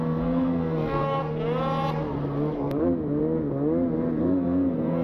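Ski-Doo Summit snowmobile engine running steadily under throttle, its pitch wavering up and down as the throttle is worked. There is one sharp click about two and a half seconds in.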